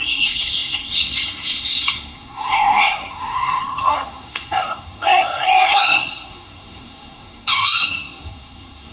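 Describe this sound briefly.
Tawny owls calling in alarm.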